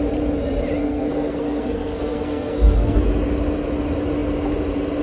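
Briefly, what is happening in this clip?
Remote-controlled Liebherr 954 model excavator's motor drive whining steadily as it digs, with a high thin whine over a lower hum.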